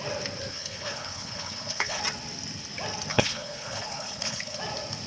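Light clicks and scraping of a utensil in a metal mess tin over a small wood gas stove, with a steady high-pitched insect trill and short rising animal calls repeating about once a second behind it.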